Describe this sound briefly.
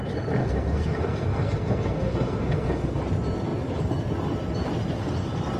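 Heavy machinery passing in a parade: a loud, steady mechanical rumble.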